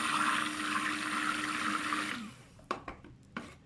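Immersion stick blender running in liquid soap batter: a steady motor hum with a churning, splashing hiss. It cuts off about two and a half seconds in, followed by a few soft knocks.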